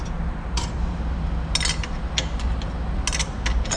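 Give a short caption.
Steel clutch plates and friction discs clinking as they are set one at a time into the overdrive clutch pack of a Chrysler 62TE transmission's input drum: a string of scattered light metal clicks over a steady low hum.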